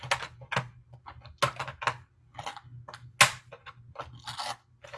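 Action figure packaging of cardboard and plastic being handled and pried open: irregular clicks, scrapes and rustles, with one sharp snap a little past halfway. A low steady hum runs underneath.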